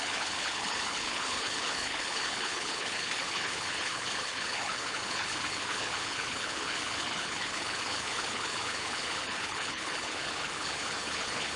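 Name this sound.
diesel engine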